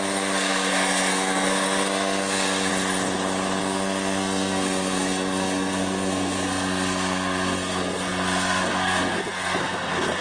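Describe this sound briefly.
De Havilland DHC-3 Turbine Otter's turboprop engine and propeller on a ski-equipped takeoff run.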